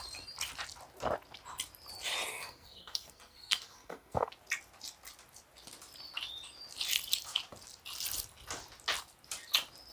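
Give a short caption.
Close-miked eating sounds of a man biting and chewing potato pakoras and hand-mixed rice and dal, with many irregular sharp mouth clicks.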